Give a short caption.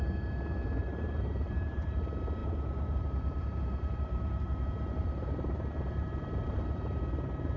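Helicopter engine and rotor running, heard from inside the cabin: a steady heavy low rumble with several steady high whining tones on top, unchanging throughout.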